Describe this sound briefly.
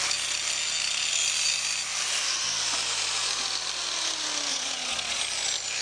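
Angle grinder grinding down the high spots of a stick-welded 6010 root pass on steel pipe.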